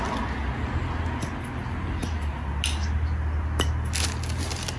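Rummaging in a boat's carry bag: rustling and crinkling of the bag and its contents, with two sharp clicks about two and a half and three and a half seconds in as small hard plastic parts come out. The rustling grows busier near the end, over a low steady rumble.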